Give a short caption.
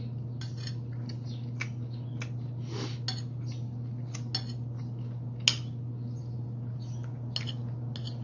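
Metal spoon and fork clinking and scraping on a plate during eating, in scattered sharp clicks.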